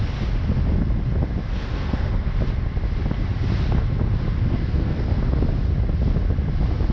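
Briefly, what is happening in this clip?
Wind buffeting the microphone over the steady rush of water along the hull of a harbor pilot boat under way.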